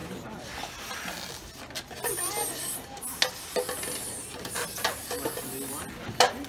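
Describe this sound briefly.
Plastic party cups clacking and knocking on a table as players lift and set them down with balloons, mixed with short hisses of air from the balloons. People chat in the background.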